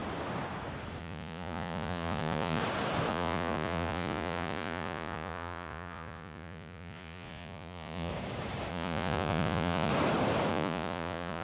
Field recording of waves breaking on Felixstowe Beach in Suffolk, England. Recorded using a stereo microphone and Zoom H4 recorder close to the water to try and capture the spray from the waves. Wind shield was used but a little bit of wind exists on the recording with a HPF used to minimise rumble. This recording has some distant chatter and children playing on beach.